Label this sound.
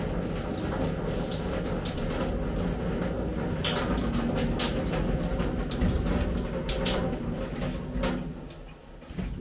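running water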